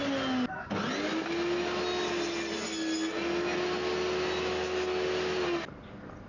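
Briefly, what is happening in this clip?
Table saw spinning an Avanti Pro dado stack and cutting a narrow groove in plywood: a loud, steady motor whine whose pitch sags as the blades bite into the wood.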